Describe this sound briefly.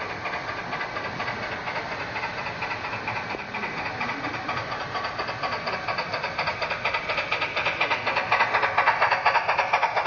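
Model circus train running on the layout track.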